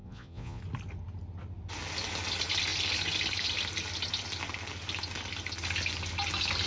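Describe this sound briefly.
A knife taps repeatedly on a cutting board while raw chicken is cut, over a steady low hum.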